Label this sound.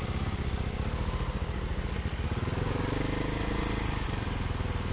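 motorcycle engine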